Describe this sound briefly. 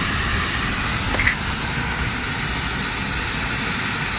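Gas hissing steadily out of an air-conditioner's refrigerant line as the system is flushed, blowing out dirty compressor oil. The hiss comes on suddenly and stays even.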